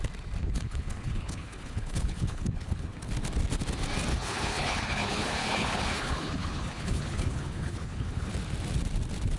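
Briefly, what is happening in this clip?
Off-road 4x4 SUV's engine running as it crawls through mud and over mounds, under heavy wind rumble on the microphone.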